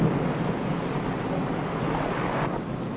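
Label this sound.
noise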